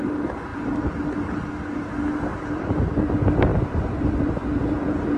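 Steady mechanical hum of a running 30-ton Addison rooftop air-conditioning unit, with an uneven low rumble underneath and a brief tick about halfway through.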